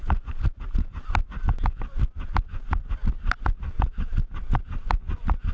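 Footfalls of a person running, a steady thud at about three strides a second.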